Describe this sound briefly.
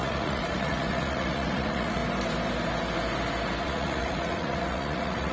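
Heavy engine running steadily at a constant speed, a continuous drone that does not change, as from machinery working on a barge.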